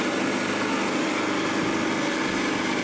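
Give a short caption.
Small boat's outboard motor running steadily at an even speed.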